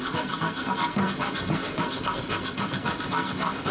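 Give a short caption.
Scratch-off lottery ticket being scratched with a small hand-held scratcher, the coating scraped away in quick, repeated strokes.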